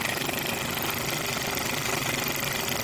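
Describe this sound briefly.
Miniature model steam engine with a chain drive running fast.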